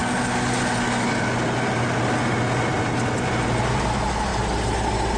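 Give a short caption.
T-150K tractor's diesel engine running steadily, heard from inside the cab.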